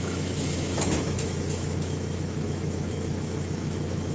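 Diesel engine of a MAZ-105 city bus idling at a stop, heard inside the passenger cabin with the doors open: a steady low hum, with a few light clicks about a second in.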